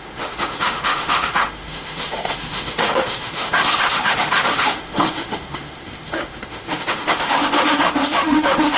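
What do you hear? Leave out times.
Rasping back-and-forth strokes of a hand tool working bamboo, in quick rhythmic runs separated by short pauses.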